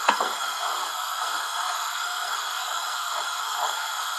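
Metal spoon stirring hot milk in an aluminium saucepan on a gas hob, over a steady hiss, with one sharp clink of the spoon against the pan about a quarter second in.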